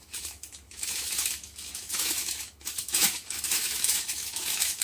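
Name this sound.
plastic bag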